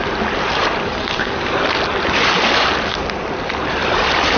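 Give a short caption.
Road traffic crossing the causeway bridge overhead: a steady hiss of tyres.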